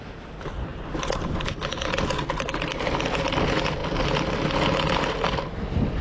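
Scooter on the move with a dense, rapid clattering rattle and a steady whine, starting about half a second in and stopping about five and a half seconds in.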